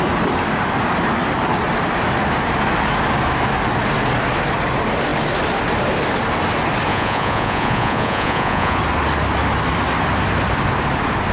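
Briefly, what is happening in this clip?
Rail vehicle running past.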